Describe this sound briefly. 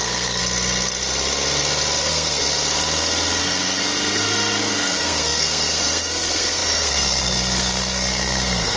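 Mercedes-Benz OM651 2.1-litre four-cylinder twin-turbo diesel running under way, heard from inside the engine bay with its mechanical noise to the fore.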